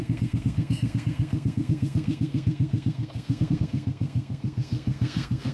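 Small engine idling with a steady, even chugging of about ten pulses a second, cutting off abruptly at the very end.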